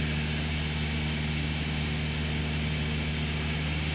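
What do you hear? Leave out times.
Single-engine light aircraft's piston engine and propeller running at a constant power setting in flight, heard from inside the cabin as a steady, even drone.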